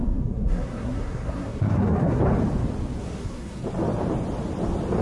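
Thunder rolling in a thunderstorm, a low continuous rumble that swells sharply about one and a half seconds in and again more softly twice after, with rain underneath.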